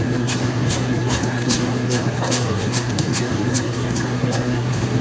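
Chef's knife slicing a rolled stack of leafy greens into thin ribbons (chiffonade) on a plastic cutting board: steady, even knife taps about three a second, over a low steady hum.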